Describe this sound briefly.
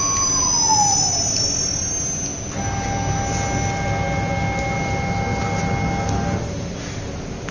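CNC router's motors whining in thin steady electric tones over a low hum.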